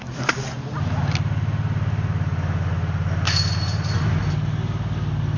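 A motor vehicle's engine running, a steady low rumble that sets in about half a second in. About three seconds in there is a brief sharp noise with a ringing edge.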